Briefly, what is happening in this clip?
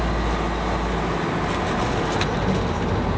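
Bus engine and road noise heard from inside the passenger cabin: a steady drone whose low hum shifts pitch a few times as the bus changes speed.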